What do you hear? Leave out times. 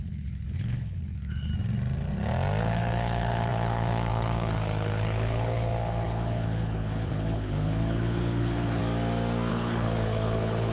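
ATV engine running under throttle, its revs rising and falling as it is ridden.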